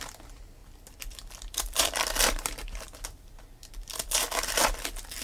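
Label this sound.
card pack wrapper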